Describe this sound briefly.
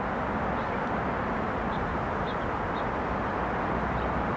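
Steady wind rushing through pine trees, growing slightly louder, with runs of short, high chirps from small birds throughout.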